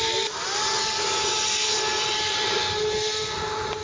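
Electric motor and propeller of an FPV Raptor radio-control plane, a steady whine. It breaks off abruptly about half a second in, then rises in pitch again and holds steady.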